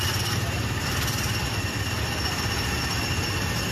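Small gasoline engines of Tomorrowland Speedway ride cars running, a steady rough engine rumble with a faint high whine over it.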